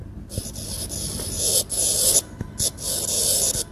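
S Pen stylus tip scratching across a Samsung Galaxy Note10 touchscreen in a run of short handwriting strokes, starting about half a second in, with brief pauses between strokes.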